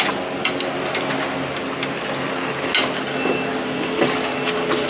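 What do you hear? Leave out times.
A steady low engine hum, with scattered sharp clicks and knocks over it.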